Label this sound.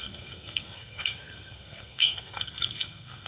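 rooster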